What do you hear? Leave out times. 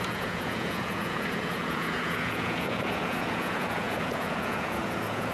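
Road traffic.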